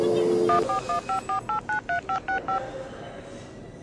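Telephone dial tone for under a second, then about eleven touch-tone (DTMF) key beeps in quick succession as a phone number is dialed.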